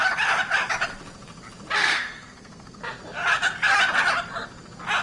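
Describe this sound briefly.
Hyacinth macaw giving repeated loud, harsh squawking calls in runs, with short pauses between them.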